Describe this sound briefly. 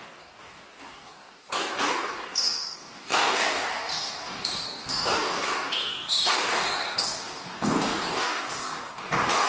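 A squash rally.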